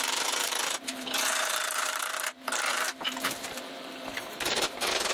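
Wooden mallet tapping rapidly on a clamped sheet of annealed aluminum to bend it along the bend line, in quick runs of blows with short breaks.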